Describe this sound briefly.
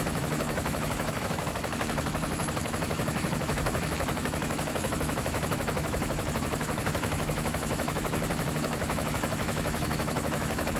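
A motor running steadily, with a fast, even flutter over a low hum.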